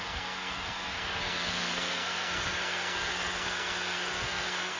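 Hydraulic power unit running steadily: a 500 horsepower John Deere diesel engine driving its double hydraulic pump, run dry with no water pump attached while its pressures are set. A constant hum with a hiss that grows brighter about two seconds in.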